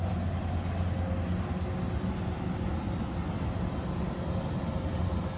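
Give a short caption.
Kubota DC-105X combine harvester's diesel engine and threshing machinery running steadily while it cuts rice, with a loud, even, deep hum.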